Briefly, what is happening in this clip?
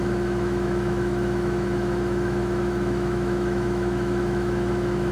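Kitchen refrigerator's compressor running with a steady, unchanging hum.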